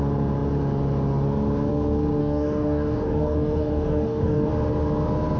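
Snowmobile engine running steadily under the rider, its pitch rising slowly as it picks up speed.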